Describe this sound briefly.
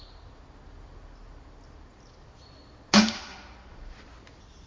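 Five shots from an FX Dreamline 7.5-joule pre-charged air rifle firing blowgun darts down a Kevlar tube barrel, each a sharp crack with a short tail. They come at uneven intervals.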